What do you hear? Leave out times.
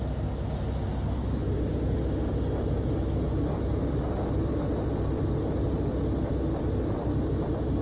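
Nanchang CJ-6's nine-cylinder radial engine and propeller running steadily, heard from inside the cockpit.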